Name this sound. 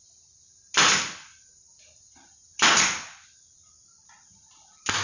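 nail gun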